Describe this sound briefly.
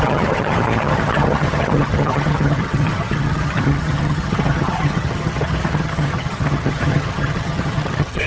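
A steady low hum with a few faint clicks.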